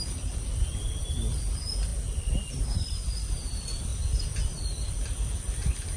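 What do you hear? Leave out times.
Rural wetland ambience: scattered short bird chirps and whistles over a steady high insect drone and a low steady rumble.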